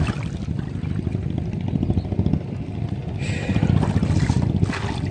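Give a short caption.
Shallow water sloshing and trickling as hands work around a bamboo fish trap.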